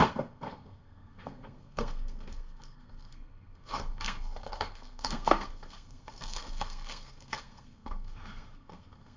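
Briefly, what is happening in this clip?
Hockey card packs being torn open, wrappers ripping and crinkling in irregular bursts, with cardboard box handling and a few sharp clicks.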